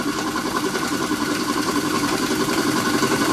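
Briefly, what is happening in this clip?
Märklin 4106 model steam engine running steadily under its own steam, with a fast, even exhaust beat and light mechanical clatter that grows gradually louder. The exhaust is wet, spitting water carried over from an overfilled boiler.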